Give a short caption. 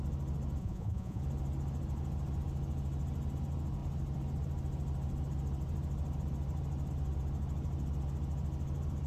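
Helicopter engine and rotor noise heard from inside the cabin in flight: a loud, steady, deep drone.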